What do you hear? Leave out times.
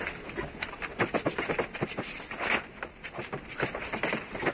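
Carbon-fibre vinyl wrap film and its paper backing liner crackling and crinkling as the sheet is handled, pulled back and laid over the car roof: a dense run of sharp, irregular clicks and crackles.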